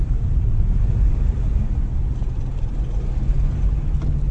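Steady low rumble, with a faint low hum coming in partway through.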